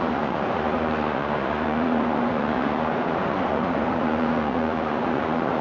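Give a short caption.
A steady, loud rumbling noise with a faint low hum.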